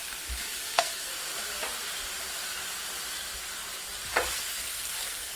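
Diced citron frying in sesame oil on a low flame, a steady gentle sizzle, while a silicone spatula stirs red chilli powder into it. A few light knocks of the spatula against the pan, the sharpest about four seconds in.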